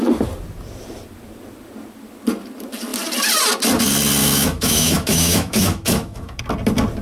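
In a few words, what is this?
cordless driver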